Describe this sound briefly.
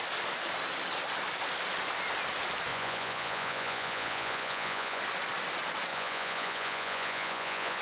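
Steady rush of a woodland stream.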